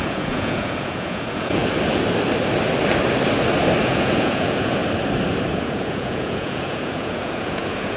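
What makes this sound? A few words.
sea waves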